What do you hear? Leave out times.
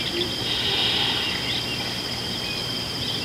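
Savanna riverside ambience: a steady high insect drone.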